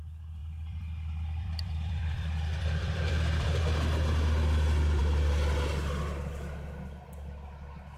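Diesel engine of a rail maintenance car (drezyna) running as it approaches and passes close by, with a steady low engine hum and wheels on the rails. The sound builds to its loudest about halfway through, then fades away toward the end.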